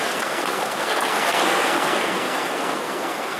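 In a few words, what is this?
running water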